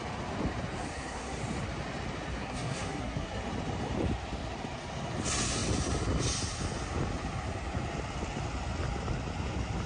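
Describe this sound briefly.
Bobtail semi tractors rolling slowly past on wet pavement, their diesel engines running with a steady low rumble.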